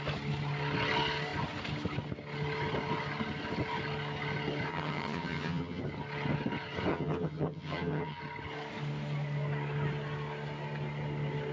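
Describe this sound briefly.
A passenger boat's motor running at a steady cruise, a low even hum, with water rushing and splashing along the hull.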